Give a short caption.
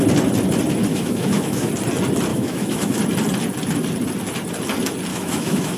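Heavy rain falling steadily.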